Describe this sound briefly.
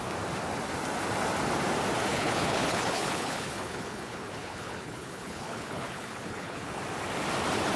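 Small waves breaking and washing up a sandy beach.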